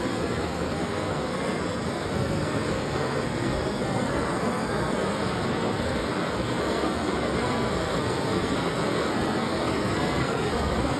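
Fast-flowing floodwater rushing down a flooded street: a steady, unbroken rush of water.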